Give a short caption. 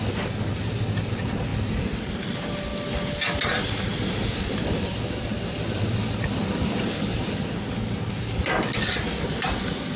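Steaks sizzling on a hot grill, a steady hiss.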